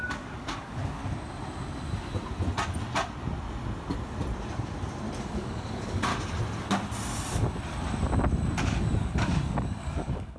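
CAF Urbos tram pulling into a street stop and drawing to a halt beside the platform: a steady low rumble, a few light clicks, and a short hiss about six and a half seconds in.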